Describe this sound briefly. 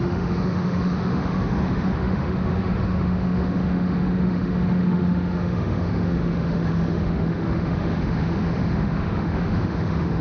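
Snowmobile engine running at a steady speed, its tone holding nearly level with small rises and dips, over a steady rush of noise.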